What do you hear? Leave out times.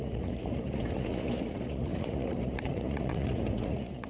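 2014 Kona Process 134 mountain bike ridden down a dirt singletrack: a steady rush of wind and tyre noise on the microphone.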